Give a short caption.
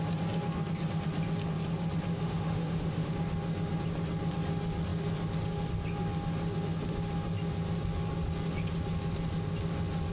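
Tractor engine running steadily under the heavy draft of an in-line ripper working through corn stubble: a constant low drone with a few steady higher tones over it.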